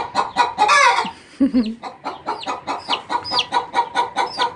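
Chickens clucking in a fast, even run of about six calls a second, with baby chicks' high, falling peeps over the top. A louder, longer call falls in pitch about a second in.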